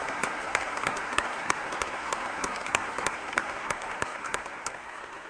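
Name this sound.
applause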